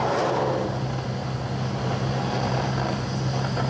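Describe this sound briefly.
Steady low machine hum under the hiss of an oxy-fuel cutting torch cutting steel.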